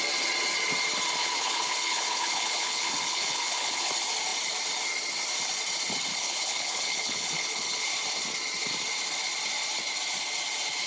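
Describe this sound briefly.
Band saw running and cutting a curved line through a thick block of wood: a steady running sound with a high whine throughout.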